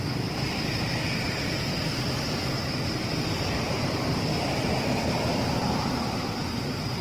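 Steady rumbling outdoor noise, like wind on the microphone, with a constant high-pitched hiss over it.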